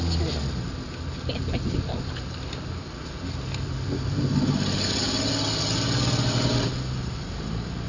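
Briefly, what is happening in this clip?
Off-road truck's engine running and revving as it drives over a rough dirt track, with its pitch rising and falling several times and scattered knocks and rattles from the body bouncing.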